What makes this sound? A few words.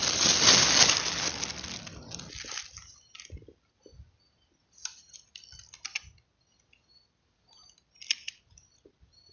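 rustling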